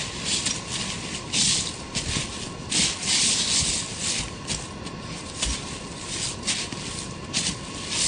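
Footsteps crunching and rustling through a thick layer of dry fallen leaves, in irregular steps, with the loudest crunches about one and a half and three seconds in.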